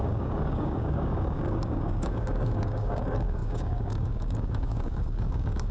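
Car cabin rumble at speed on a wet road. From about one and a half seconds in, a growing clatter of short knocks and rattles comes in as the car swerves and runs off the road onto rough ground.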